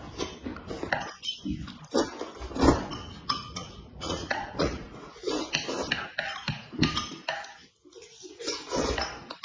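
Close-up eating noises: noodles being slurped and chewed, with chopsticks and a spoon clinking against a plate and a glass bowl in short irregular bursts.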